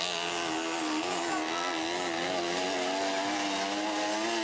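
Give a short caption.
Several 50cc two-stroke racing mopeds revving hard on a dirt track, their engine pitch repeatedly rising and falling.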